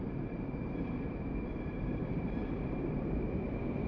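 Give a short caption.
Moscow Metro 81-765/766/767 'Moskva-2019' train running, heard from inside a car. A steady rumble grows louder.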